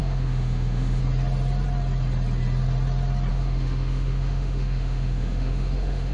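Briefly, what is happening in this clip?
Tractor engine running at a steady speed, heard from inside the cab as a deep, even drone.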